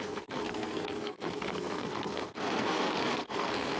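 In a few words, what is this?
rain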